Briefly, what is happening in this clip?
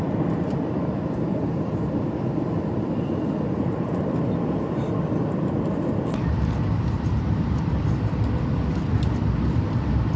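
Boeing 737 MAX 9 cabin noise at a window seat. It starts as a steady cruise hum with a faint constant tone.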